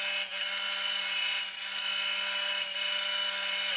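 WorkZone benchtop bandsaw running free with no wood in the blade: a steady motor hum with a whine above it. Near the end the hum cuts out and a short falling whine follows as the saw runs down.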